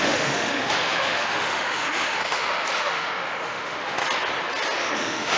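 Ice hockey play in a rink: a steady hiss of skate blades on the ice, with a few light stick or puck taps.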